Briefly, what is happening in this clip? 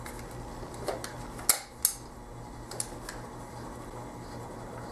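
Manual caulking gun clicking as its trigger is squeezed and the plunger rod ratchets forward to push out caulk.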